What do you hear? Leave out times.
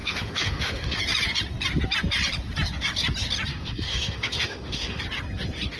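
A large flock of gulls calling without pause, many short cries overlapping, over a low steady rumble.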